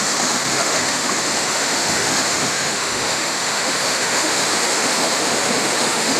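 Steady rush of a flowing forest stream, an even hiss of moving water.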